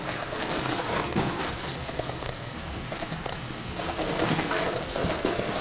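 Two Airedale terriers play-fighting on a giant beanbag: scuffling and rustling, with a few sharper clicks, the loudest about a second and a half and about three seconds in.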